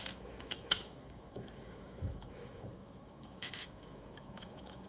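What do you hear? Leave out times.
Plastic Lego bricks and plates clicking and clattering as they are handled and set down on a glass tabletop.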